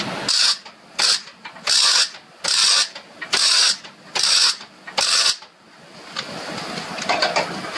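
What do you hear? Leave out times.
Steel fabrication at the bench.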